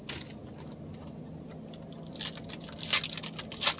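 Trading cards being handled: a few short scraping rustles over a steady low hum.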